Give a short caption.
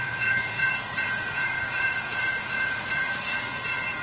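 Railroad crossing warning bells ringing in a steady, even pulse, with a train going through the crossing.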